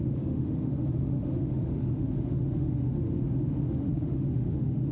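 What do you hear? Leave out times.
Cabin noise inside a Boeing 737-800 on approach: a loud, steady low roar of airflow and CFM56-7B engines.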